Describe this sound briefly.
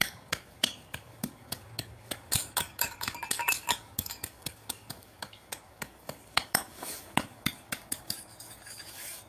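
Small hand trowel scraping and digging into dry stony soil, its blade clinking against the gravel in quick, irregular strikes.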